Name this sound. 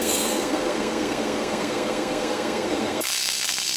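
TIG welding arc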